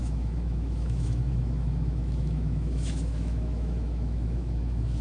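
A steady low hum with a few faint, light clicks, the clearest about three seconds in.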